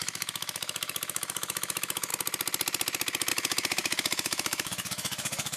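Small single-cylinder engine driving a water pump, running steadily with a fast, even chugging beat as it pumps water out of a pond. Near the end the beat drops away into a steadier rushing noise.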